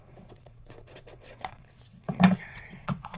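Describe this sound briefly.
Hands opening a cardboard trading-card box: irregular scrapes, rustles and knocks as the box is handled and its flap pulled open.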